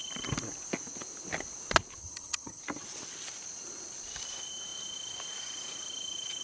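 Night insect chorus in forest: a steady high-pitched trilling, joined about four seconds in by a second, lower steady tone. A few sharp clicks and snaps in the first three seconds.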